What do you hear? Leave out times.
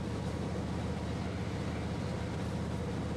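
Inside a KiHa 40 series diesel railcar under way: the diesel engine's steady drone under power over constant wheel and rail running noise.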